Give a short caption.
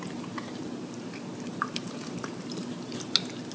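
A corgi eating noodles from a bowl: faint, irregular chewing and lip-smacking clicks.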